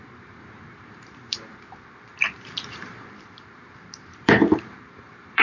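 A bottle of Tombow liquid glue squeezed out onto cardstock: a few faint clicks, then two short squeezes about a second apart near the end.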